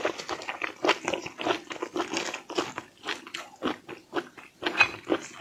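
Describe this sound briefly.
Close-miked chewing and biting of raw shrimp: a dense run of wet mouth clicks and crunches with short pauses between bites.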